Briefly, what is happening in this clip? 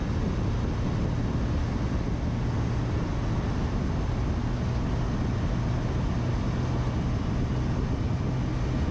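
Steady wind noise on an action camera's microphone over the even hum of a KTM Duke 125's single-cylinder engine cruising at a constant speed.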